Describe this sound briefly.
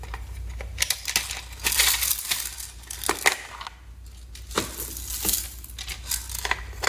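Slime with plastic beads being pressed and squished by hand.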